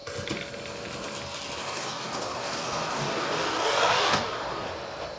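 Model railroad switcher locomotive running along the track with a tank car in tow: motor and wheels on the rails, starting about half a second in, growing louder, then dying away near the end. A click comes just after it starts and another at its loudest point.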